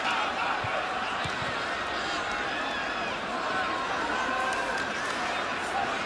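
Football stadium crowd noise: a steady din of many voices, with scattered voices heard faintly above it.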